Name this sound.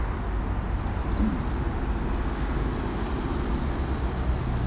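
traffic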